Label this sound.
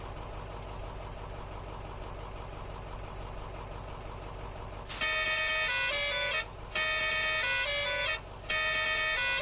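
horn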